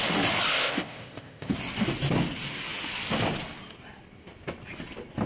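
Large cardboard boxes being shifted in a van's cargo area: a scraping slide of cardboard, then several dull knocks as the boxes are moved and set down.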